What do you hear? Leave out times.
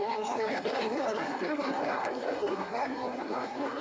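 Several people talking at once, overlapping chatter from a small crowd gathered close around the microphone.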